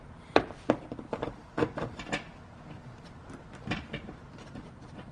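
Several sharp wooden knocks and taps, irregularly spaced and the loudest about half a second in, as a plywood floor sheet is pressed and shifted by hand on a van's cargo floor, over a low steady hum.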